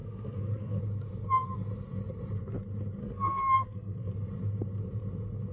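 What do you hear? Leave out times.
Pet stroller wheels rolling over a paved path with a steady low rumble, broken by several short, high-pitched squeals.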